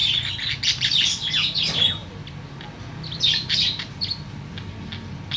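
Budgerigar warbling: rapid high chirps and chatter for about two seconds, a pause, another short burst, then a couple of chirps near the end. A low steady hum runs underneath.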